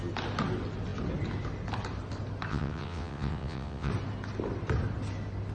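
A football being kicked and juggled on a hard marble floor: irregular thumps of foot on ball and ball on floor, roughly one a second, over a steady low hum.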